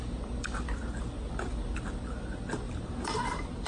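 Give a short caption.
Close-up chewing and crunching of cucumber salad with instant noodles: crisp bites into raw vegetable and wet chewing.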